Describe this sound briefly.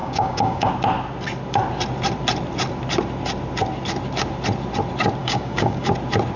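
A kitchen knife mincing garlic on a wooden cutting board.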